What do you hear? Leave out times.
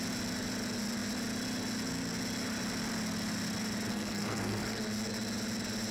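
TBS Discovery quadcopter's brushless motors and propellers buzzing loudly, heard from on board.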